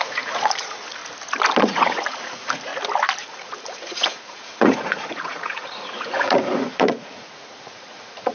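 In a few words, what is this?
paddling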